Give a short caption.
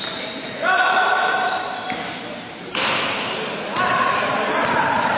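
A basketball is dribbled and bounced on an indoor court, with repeated short thuds. Unclear voices of players and spectators carry over it, echoing in a large hall.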